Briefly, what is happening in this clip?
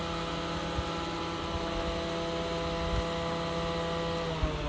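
A steady, pitched machine hum with several tones stacked together.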